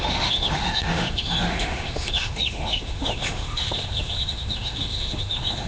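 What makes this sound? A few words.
chick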